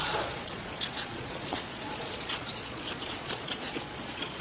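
Soft mouth sounds of a person eating fried rice vermicelli: a short slurp as a mouthful of noodles goes in, then chewing with small wet clicks.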